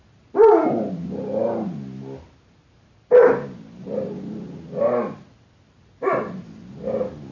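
A dog barking and "talking" at its own reflection, which it takes for another dog. There are three bouts about three seconds apart, each a sharp bark trailing off into a wavering, drawn-out moan.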